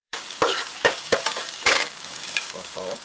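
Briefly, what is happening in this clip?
Sliced shallots sizzling in hot oil in a metal wok while a metal spatula stirs, scraping and clicking against the pan.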